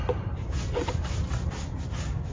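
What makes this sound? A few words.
screwdriver scraping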